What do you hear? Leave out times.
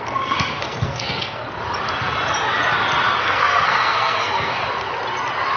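Volleyball game sounds in a big reverberant hall: volleyballs being struck and bouncing, sneakers squeaking on the sport court in short rising chirps, and steady crowd chatter.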